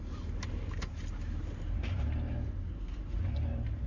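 Mitsubishi Pajero's V6 engine running with a steady low rumble, heard from inside the cab, with a few sharp clicks in the first two seconds.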